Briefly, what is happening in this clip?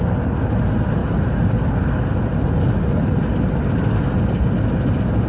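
A car driving along at road speed, heard from inside the cabin: a steady low rumble of road and engine noise.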